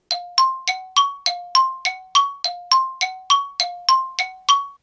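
Two-note chime ringing in quick repeated strikes, about three a second, alternating a lower and a higher tone, then stopping about five seconds in. It marks the end of the soaking time for the freeze-dried meal, like a timer alarm going off.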